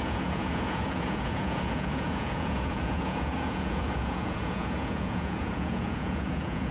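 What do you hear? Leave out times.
Steady road noise inside a moving car's cabin at highway speed: tyre rumble and engine drone.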